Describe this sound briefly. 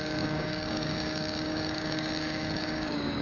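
Electric motor and propeller of a Bixler RC plane, picked up by the onboard camera.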